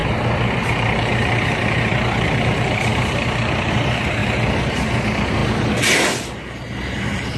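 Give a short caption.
A truck engine idling steadily.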